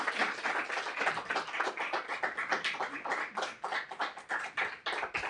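A small audience applauding, many hands clapping together, the clapping thinning out near the end.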